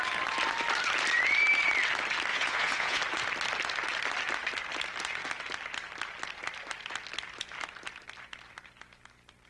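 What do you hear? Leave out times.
Crowd applauding.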